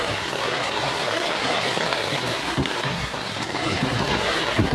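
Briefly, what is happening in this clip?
Torrential rain pouring down on open ground: a loud, steady hiss.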